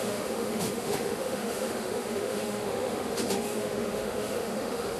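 Hoover robot vacuum cleaner running on carpet: a steady motor and fan hum, with a few brief faint ticks.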